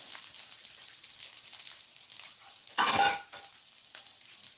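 Beef fried rice sizzling quietly in a frying pan with a light, steady crackle. About three seconds in there is one brief, louder sound of the wooden spatula against the pan.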